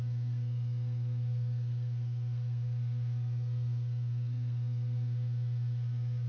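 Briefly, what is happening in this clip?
Steady low electrical hum with faint higher overtones, holding one pitch and level.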